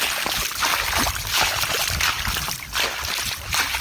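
Shallow muddy rainwater splashing and sloshing in a quick, irregular run of splashes as it is waded through, over a low rumble.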